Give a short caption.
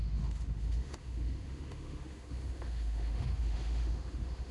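A car driving slowly, its engine and road noise making a low, uneven rumble heard from inside the cabin.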